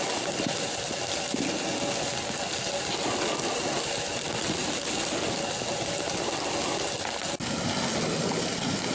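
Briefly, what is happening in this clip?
Meat sizzling on a tripod-hung grill grate over a crackling wood fire, with sharp pops now and then.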